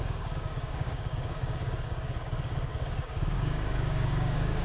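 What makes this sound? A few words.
motorcycle engine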